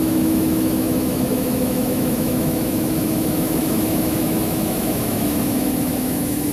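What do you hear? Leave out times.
Johnston mechanical street sweeper working: engine and suction running with a loud, steady hum and hiss while its rotating side brush sweeps along the gutter.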